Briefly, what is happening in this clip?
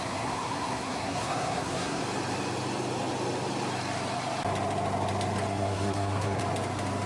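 Aluminum-plastic film separation recycling machine running: a steady drone of its motors and blower with a continuous hum.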